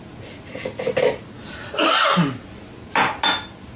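Kitchenware clinking as a glass measuring cup of flour is emptied into a mixing bowl: soft knocks in the first second or so, a louder short rough sound about halfway, and two sharp ringing clinks a little after three seconds in.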